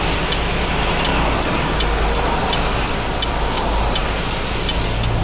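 Car turn-signal indicator clicking steadily, about three ticks a second, over the low engine and road noise inside the moving car's cabin.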